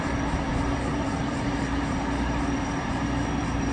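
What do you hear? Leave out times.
Boeing 929 Jetfoil's gas turbines running steadily as it pulls away on its waterjets: a constant high whine over a low hum and rushing noise.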